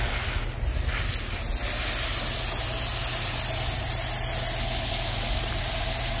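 Pistol-grip garden hose spray nozzle spraying a fine fan of water over plants: a steady hiss of spray.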